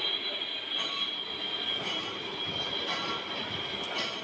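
Tool-post grinding wheel on a lathe grinding the steel flights of a plastic injection-moulding machine screw, a steady high-pitched screech of abrasive on metal over a grinding hiss.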